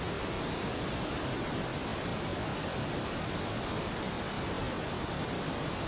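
White-water river rapids rushing steadily and loudly, the camera right in the cascading water.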